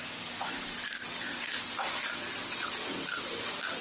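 Raw potato sticks frying in hot oil in a skillet: a steady sizzle with irregular crackles and pops.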